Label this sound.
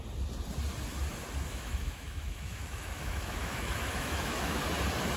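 wind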